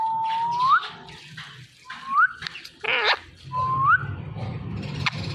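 Green ringneck parrot (rose-ringed parakeet) whistling: three rising whistles, the first long and the others short, with a short harsh squawk about two and a half seconds in.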